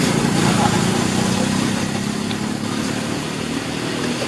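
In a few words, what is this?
vehicle engine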